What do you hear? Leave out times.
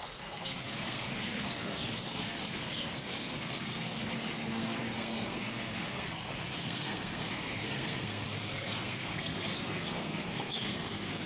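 Many birds chirping and whistling in short, high calls over a steady rush of running water.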